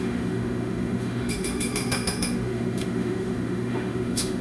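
Metal cutlery clinking, a quick cluster of ringing clinks about one and a half seconds in, then a single sharp tap near the end, over a faint steady low hum.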